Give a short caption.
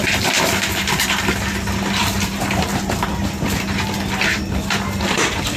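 Freshly caught wet shrimp tipped from a cloth bag into a plastic basin: scattered wet clicks and rustles as the catch lands and shifts about.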